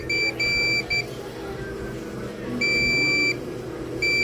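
Multimeter continuity beeper sounding as the probe touches capacitors on a laptop motherboard: a few short broken chirps, then a steady beep of under a second, then a longer beep starting near the end. Each beep marks continuity to ground, the sign that the 19-volt rail is shorted.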